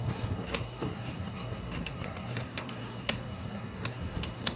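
Scattered light clicks and taps of small parts being handled on a CRT television's circuit board, irregular and a second or so apart, over a faint low steady hum.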